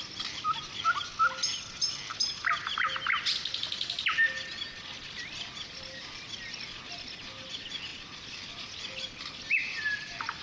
Ahja river crossing nature, Lääniste
nighting gale and other birds